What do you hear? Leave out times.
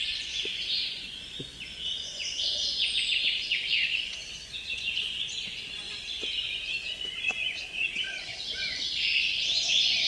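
A chorus of songbirds singing at once.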